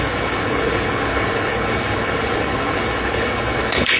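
Hushed arena at near silence, then near the end a single sharp click as a snooker shot is struck.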